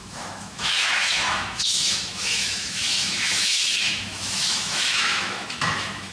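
Palms sliding and rubbing over a pasted strip of vinyl wallpaper on the wall, pushing it into a butt joint with the neighbouring strip. It comes as a series of about five swishing strokes, starting about half a second in.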